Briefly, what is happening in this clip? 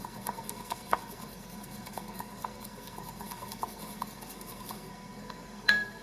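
Light taps and clinks of a bamboo matcha whisk and ceramic bowl being handled on a kitchen counter.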